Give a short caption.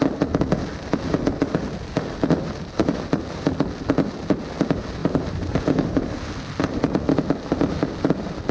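Fireworks.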